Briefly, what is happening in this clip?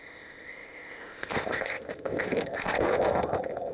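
Sea water sloshing and gurgling around a waterproof action camera on a surfboard as it goes under and comes back up, with loud splashes a handful of times.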